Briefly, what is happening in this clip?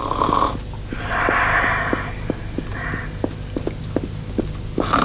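A man snoring in his sleep.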